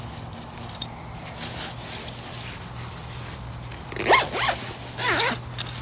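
Zip on a British Army jungle sleeping bag pulled in three quick rasping strokes, its pitch swooping up and down with the speed of each pull, about four to five and a half seconds in. Before that, the quiet rustle of the nylon bag being handled.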